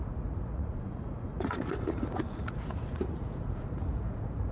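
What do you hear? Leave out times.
A small wooden box being handled.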